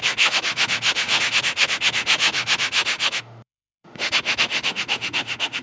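Rapid, even scratchy scrubbing strokes, about eight a second, as of a brush worked over paper, with a faint steady hum underneath; the scrubbing stops about three and a half seconds in and starts again half a second later.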